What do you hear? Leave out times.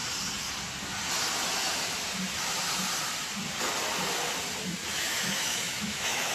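Steam locomotive.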